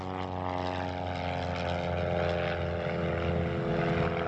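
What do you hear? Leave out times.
Nine-cylinder Pratt & Whitney R-1340 radial engines of several Harvard (T-6 Texan) trainers running at low power as the aircraft taxi past, with a propeller whirr over the engine note.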